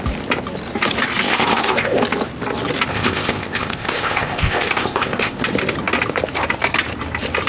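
Canvas shower-tent cover being handled by hand: fabric rustling and scraping, with scattered small clicks.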